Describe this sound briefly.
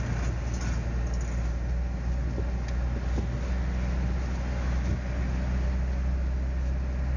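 A motor vehicle being driven.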